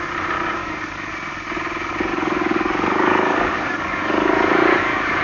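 Hanomag R12 tractor's single-cylinder two-stroke diesel running under load as it pulls a mounted reversible plough through the soil: a steady engine beat that gets louder a little before halfway through.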